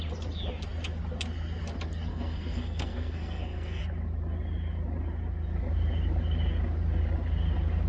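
A steady low hum, like a motor running, with small birds chirping over it and a few sharp clicks in the first three seconds.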